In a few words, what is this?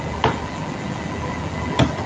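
computer mouse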